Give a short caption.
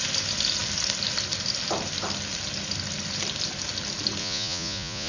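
Sliced onions sizzling and crackling as they fry in hot oil in a metal pot.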